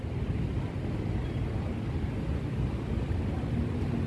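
Steady street traffic noise from cars and vans in slow-moving traffic close by, with a low rumble of wind on the microphone.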